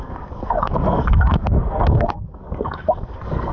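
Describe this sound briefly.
Water gurgling and sloshing around a submerged action camera in irregular, surging splashes, muffled as heard underwater.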